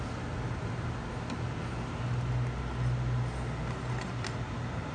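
Steady low background hum, with a few faint metallic clicks as the brass parts of a BPLUS Apollo hand coffee grinder are handled and fitted together, two of them close together near the end.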